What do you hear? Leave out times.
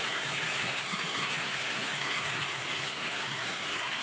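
Shallow stream water rushing and splashing over rocks in a small cascade: a steady, even noise.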